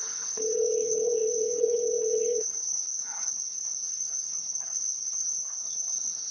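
A steady high-pitched insect chorus. About half a second in, a phone's ringback tone sounds once for about two seconds: an outgoing call ringing on the other end, heard through the phone's earpiece.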